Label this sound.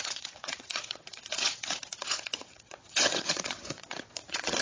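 card pack wrapper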